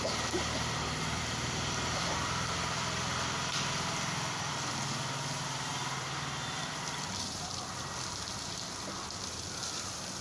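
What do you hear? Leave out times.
Water hissing and splattering steadily on an elephant and a wet concrete floor as the elephant is bathed.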